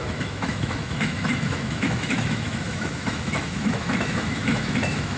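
A KRL electric commuter train running past, with a steady low rumble and repeated knocks from its wheels on the rails.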